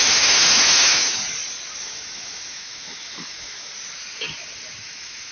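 A hot cooking pot hissing loudly for about a second and a half, starting suddenly, then settling to a faint steady hiss.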